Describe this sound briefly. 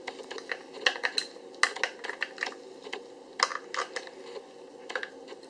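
AA batteries being fitted into the battery compartment of a Lifeloc FC5 breathalyzer: a run of small clicks and taps of metal cells against plastic and the spring contacts.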